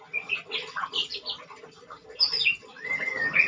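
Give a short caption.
A white-rumped shama (murai batu) in its molt, singing freely from its covered cage. It gives varied whistled phrases, sliding notes and quick high chirps, repeated with short pauses between them.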